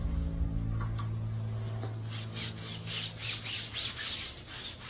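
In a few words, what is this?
paint rubbing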